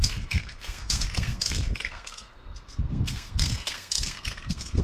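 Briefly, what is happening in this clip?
Aerosol spray-paint can spraying in a quick series of short hissing bursts, with low thuds in between.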